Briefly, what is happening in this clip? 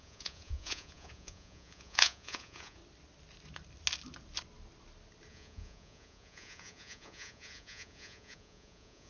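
Clay macarons being squeezed and torn apart by hand.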